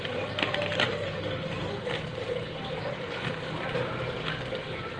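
Steady low noise of a pan of coconut milk and spice paste heating on the stove, with a couple of light clicks about half a second and a second in.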